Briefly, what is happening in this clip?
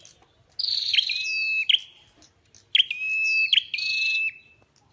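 Ashy tailorbird (Orthotomus ruficeps) calling.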